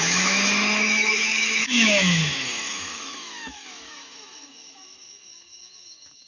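Kitchen blender switched on with a load of ingredients and water, its motor running steadily for about two seconds and rising slightly in pitch. It is then switched off and winds down with a falling pitch. A sharp knock comes near the end.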